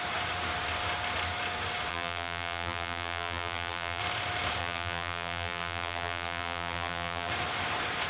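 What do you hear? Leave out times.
Boeing 787-9 flight deck during the high-speed takeoff roll at takeoff thrust: a steady, dense rush of engine and airflow noise.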